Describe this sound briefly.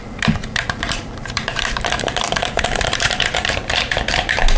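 Fast, aggressive tapping and button-clicking on a plastic game controller held close to the microphone: a dense, uneven run of small clicks.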